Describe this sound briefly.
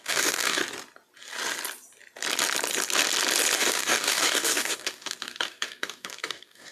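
Plastic instant-noodle packaging crinkling and tearing as it is handled and opened.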